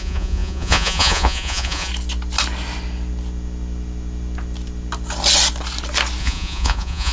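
Paper being handled in journal-making: rustling and crinkling with a few short sharp taps, the sharpest about two seconds in, over a low steady hum.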